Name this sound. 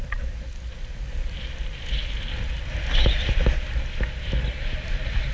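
snowboard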